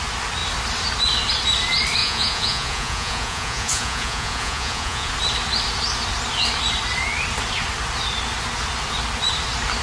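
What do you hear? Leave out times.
Steady rain falling.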